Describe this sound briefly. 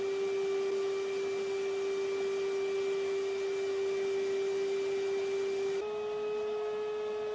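Band saw running and cutting through log sections and a bark-edged wood slab: a steady hum with the blade rasping through the wood. The sound shifts abruptly a few times between cuts.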